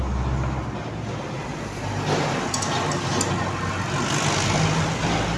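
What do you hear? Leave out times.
A road vehicle passing by.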